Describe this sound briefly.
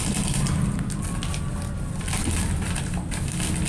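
Plastic snack sachets crinkling as the snack inside is crushed by hand and crumbled into a glass bowl.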